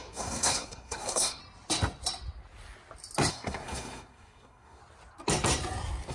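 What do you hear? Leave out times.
Several sharp knocks and clatters of a wooden batten and an electric circular saw being handled on a wooden table.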